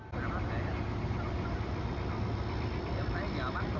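A boat's engine running with a steady low rumble, which comes in suddenly and louder just after the start. Faint voices chatter underneath.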